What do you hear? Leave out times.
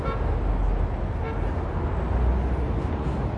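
Steady road traffic from cars and buses on a wide multi-lane city street, a continuous rush of engines and tyres.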